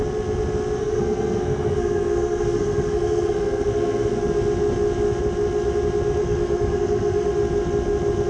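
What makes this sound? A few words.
drone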